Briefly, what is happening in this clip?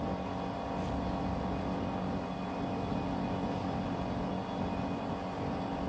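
A steady machine hum, like a motor or engine running, holding several constant tones without change.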